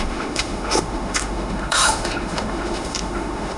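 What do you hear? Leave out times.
Metal spoons clinking and scraping against ceramic plates in a few scattered strikes during a meal.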